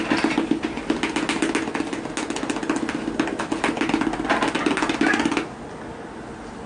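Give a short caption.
A hand patting a cat's rump in quick, repeated taps over a steady low drone.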